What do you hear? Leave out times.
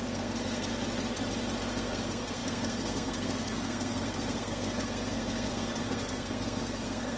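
Fire engine running steadily, pumping water to the hose lines.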